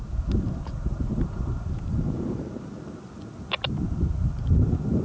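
Wind buffeting the microphone as an uneven, gusting low rumble, with two quick clicks close together about two-thirds of the way through.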